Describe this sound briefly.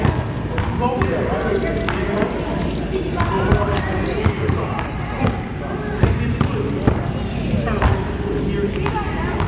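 Basketball dribbled over and over on a hardwood gym floor, with voices talking in the background.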